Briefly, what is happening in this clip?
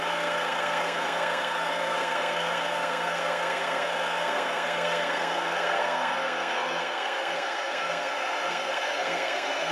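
25 mm APMT 1003 indexable carbide-insert end mill cutting steel on a CNC mill, a steady whine of spindle and cutting, taking a 1 mm deep cut at 125 mm per minute.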